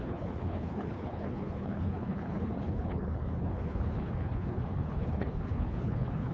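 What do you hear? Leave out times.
Motorboats running past, including outboard-powered boats: a steady engine drone mixed with water wash and wind on the microphone.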